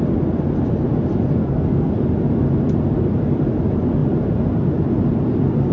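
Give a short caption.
Steady low rumble and rush inside the cabin of a Boeing 737-700 in flight: its CFM56-7B turbofan engines and the airflow over the fuselage, heard as an even noise with no change in level.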